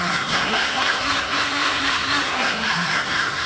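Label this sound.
mixer grinder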